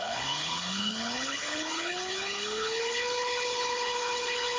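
NTM PropDrive 3842 1300kV brushless outrunner motor spinning a Master Airscrew 9.5x6 propeller on a 4S battery, throttled up from a standstill to full power on a thrust test: its whine rises in pitch over about three seconds, then holds steady at full throttle.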